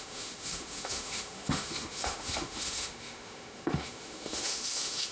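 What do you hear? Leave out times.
Wooden rolling pin rolling pie dough out on a bamboo cutting board: soft rolling and scuffing.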